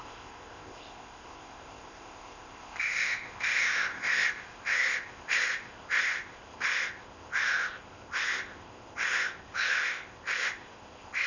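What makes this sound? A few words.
crow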